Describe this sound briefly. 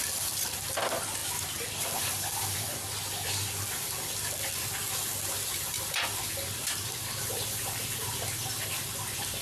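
Turkey breast sizzling on a grill over hot charcoal: a steady hiss.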